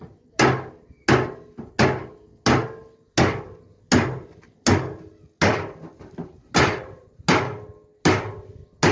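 Hammer striking a steel drum in an even rhythm, about three blows every two seconds, each with a short metallic ring. The drum's metal is being cut along a marked line to make a drum stove.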